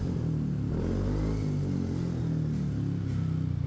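Yamaha NMAX 155 scooter's single-cylinder engine running through a newly fitted SKR slip-on racing exhaust with a small round silencer, the revs rising about a second in and then wavering as the throttle is worked. The note is not too shrill but still has a clear exhaust sound.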